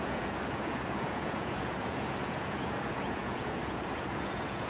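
Cars and a pickup truck driving across a railway level crossing, giving a steady low rumble of engines and tyres, with a few faint bird chirps over it.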